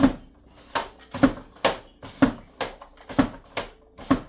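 V-blade mandoline slicer cutting a potato: the hand-guard holder is driven down across the blade again and again. Each stroke is a sharp knock, about ten strokes at roughly two a second.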